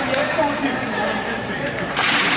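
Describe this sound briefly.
Ice hockey play in a rink.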